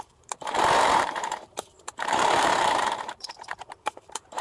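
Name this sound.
sewing machine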